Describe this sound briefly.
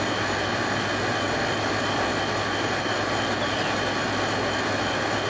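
Steady background machine noise: a low hum under an even hiss.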